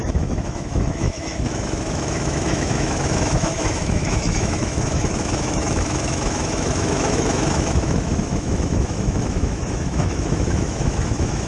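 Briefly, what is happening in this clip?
Go-kart engine running hard, heard up close from the driver's seat, its note falling and picking up again as the kart slows for corners and accelerates out of them.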